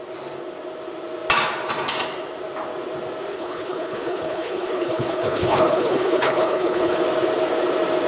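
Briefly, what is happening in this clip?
Hammer striking a freshly cut steel plate to knock the cutting dross off its back.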